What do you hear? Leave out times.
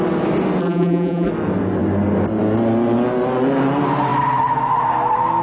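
1970s racing car engines revving and changing pitch as several cars pass, more than one engine heard at once.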